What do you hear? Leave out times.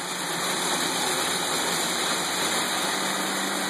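Towed stump grinder's engine running steadily at speed.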